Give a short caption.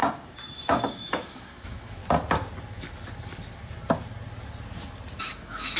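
Cooking utensils working in an aluminium pot: a long wooden paddle and a metal spoon stirring and mashing.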